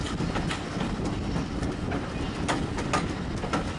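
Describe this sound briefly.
Steam-hauled heritage railway carriage running along the line, heard from on board: a steady loud rumble of the coach on the track with irregular clicks and clacks of the wheels over rail joints.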